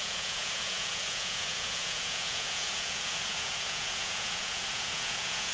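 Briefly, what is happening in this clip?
Waterfall pouring over a concrete dam spillway.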